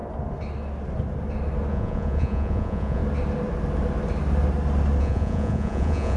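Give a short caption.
Pair of EMD GP38H-3 diesel locomotives running light.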